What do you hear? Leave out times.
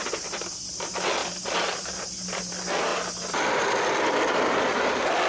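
Plastic balls rattling and clicking inside a clear plastic toy RV as it is handled, over a steady high hiss of insects.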